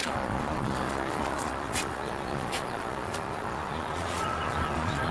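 A vehicle engine idling with a steady low hum, with scattered sharp clicks over it.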